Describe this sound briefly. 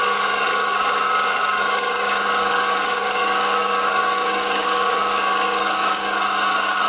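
A small bench milling machine runs steadily with an even motor whine. Its spindle cutter is working the rim of a perspex rosette on a rotary table, cutting a wave pattern.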